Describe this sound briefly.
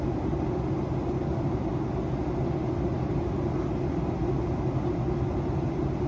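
Steady cabin noise inside a Boeing 737-800 in descent: a constant rush of airflow over the fuselage with the low hum of its CFM56-7B turbofan engines.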